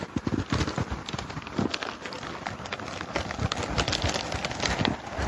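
Wind buffeting the phone's microphone in irregular low rumbles and thumps, with rough rustling and footsteps on a rocky mountain path.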